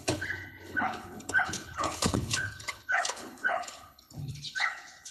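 Short high-pitched animal cries, repeated about twice a second, with one sharp clap about two seconds in.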